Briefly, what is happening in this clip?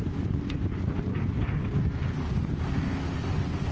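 A steady low engine rumble, with wind buffeting the microphone and a couple of faint knocks.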